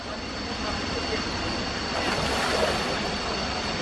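Steady rush of a waterfall pouring into its plunge pool, with a splash of a person diving into the pool about two and a half seconds in.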